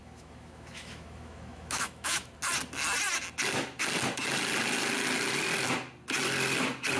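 DeWalt 20V cordless driver with a socket driving a lag bolt through a cast-iron vise base into the bench's 2x4 blocking. It runs in several short bursts, then one longer run of about a second and a half, then a few quick bursts, and stops before the bolt is fully tight.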